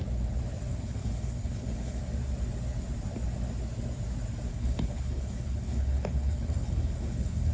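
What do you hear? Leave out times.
Apple Pencil tip tapping on the iPad's glass screen.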